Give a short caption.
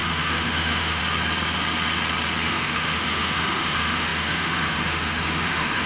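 Maxxi Bimo 102 combine harvester running while cutting rice: a steady engine drone with a high mechanical whine from the threshing machinery.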